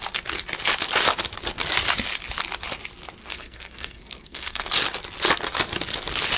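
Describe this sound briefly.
Foil trading-card pack wrappers crinkling and tearing as packs are ripped open by hand.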